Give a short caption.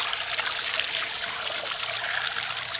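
Tap water running steadily onto a raw pork leg and splashing into a metal basin as hands scrub and rinse the meat.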